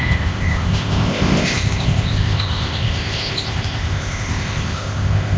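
Street traffic noise: a steady low rumble of passing vehicles, with a brief thin high tone in the first second.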